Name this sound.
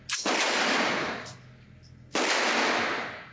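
rifle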